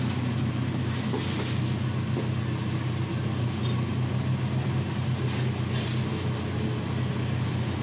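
A motor vehicle's engine running with a steady low hum, with brief hissing sounds about one and a half seconds in and again past the middle.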